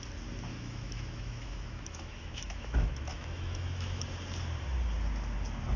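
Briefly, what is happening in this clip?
Low rumble of wind buffeting a phone microphone.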